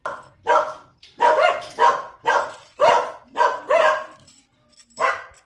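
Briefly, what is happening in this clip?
A dog barking repeatedly: a run of about a dozen short, loud barks.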